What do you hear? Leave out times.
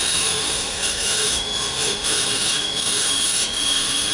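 Parkside double bench grinder running with a steady high whine while a nail is held against the grinding wheel, giving a harsh rasping grind that comes and goes in repeated passes.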